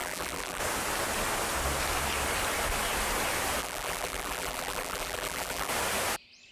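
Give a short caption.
Steady rushing of water from a waterfall or stream, with a few brief low rumbles.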